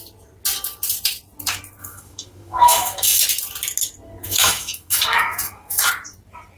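Hand work on a potted bonsai: scattered short clicks and rustles of tools, wire and soil being handled, the loudest a sharp click about four and a half seconds in.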